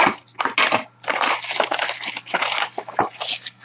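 Shrink-wrap plastic on a sealed hockey card box being slit with a box cutter and torn away: a run of irregular crinkling and tearing noises that stops just before the end.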